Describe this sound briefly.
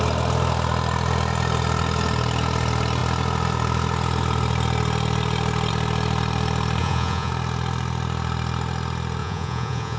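Four-wheel-drive diesel tractor engine running steadily under load while dragging a land leveler through dry soil.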